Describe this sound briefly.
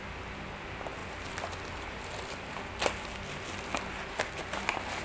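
Scissors snipping and handling the plastic wrapping of a parcel: a few separate sharp clicks and crinkles.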